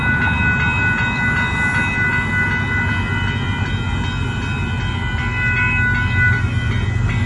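Railroad grade-crossing warning bell ringing steadily, heard as several thin high tones, over a low rumble from the approaching Union Pacific gravel train.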